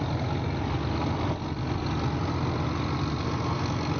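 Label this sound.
car engine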